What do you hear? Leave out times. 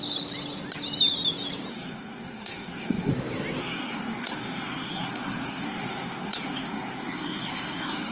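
Eurasian coots calling.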